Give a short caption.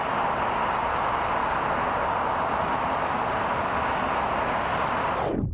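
Steady, even background noise with no distinct calls or knocks.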